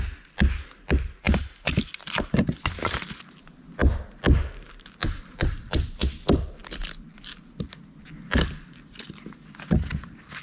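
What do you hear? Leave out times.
Batoning with a Hultafors OK4 Scandi-ground knife: a baton knocking on the knife's spine to drive the blade through a log of green wood.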